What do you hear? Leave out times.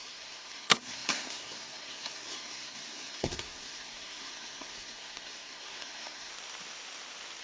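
A bow shot.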